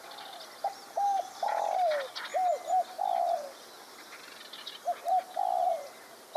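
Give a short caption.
A dove cooing in repeated short phrases of several soft notes, over faint outdoor ambience.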